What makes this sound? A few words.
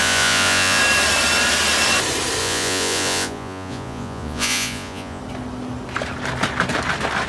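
hose water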